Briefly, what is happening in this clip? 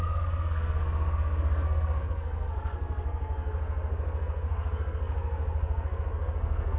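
Yamaha Aerox 155 scooter's single-cylinder engine idling just after starting.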